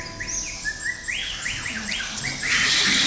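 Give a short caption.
Jungle birdsong effect.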